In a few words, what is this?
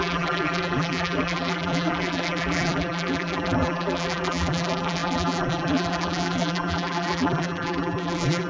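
tractor engine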